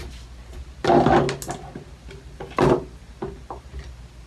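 Knocks and clunks of small items being handled and set down on a bathroom counter: a louder clunk about a second in and a sharp knock near three seconds, with a few faint ticks between.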